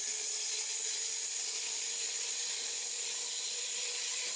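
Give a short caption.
A Pesa Elf EN76 electric multiple unit passing close by.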